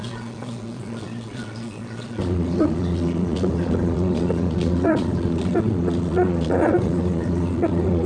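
Ten-day-old dachshund puppies squeaking and whimpering: about seven short, high cries spread over several seconds, over a steady low hum that starts about two and a half seconds in. Before that, only faint small clicks and smacks.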